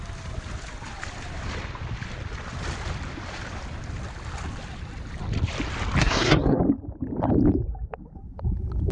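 Wind buffeting the microphone over a steady rush of sea surf. About two-thirds of the way in the hiss cuts off abruptly, leaving low rumbling wind gusts and a few sharp clicks.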